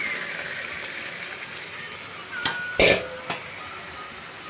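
Mutton keema sizzling steadily in a kadhai as diced potatoes, tomatoes and peas go in, then a steel spatula knocks against the pan three times about three seconds in, the middle knock the loudest.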